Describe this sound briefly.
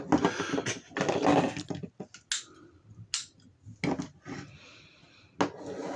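Hard plastic Megazord toy parts being handled and snapped together: irregular clicks, knocks and rattling.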